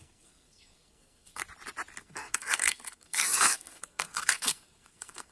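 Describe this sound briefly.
Waxy outer bracts of a banana blossom being peeled back and snapped off by hand.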